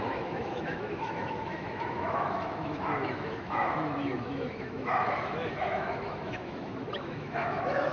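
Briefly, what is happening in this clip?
Dogs barking and yipping over the chatter of a crowd.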